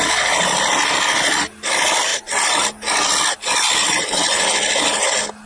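Hand-held turning tool cutting into a spinning ash lid blank on a wood lathe, hollowing a dish on the underside: a continuous hissing, rasping cut. It breaks off briefly about five times as the tool comes off the wood.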